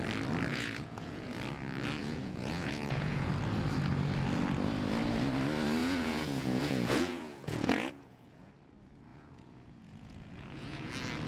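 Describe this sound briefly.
Motocross bikes racing on a dirt track, their engines revving up and down as the riders work the throttle.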